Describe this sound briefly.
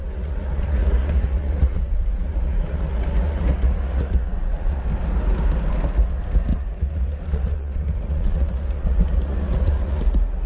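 G-scale model train running on its track, heard from a car of the train itself: a steady rolling rumble of the wheels on the rails, with frequent clicks.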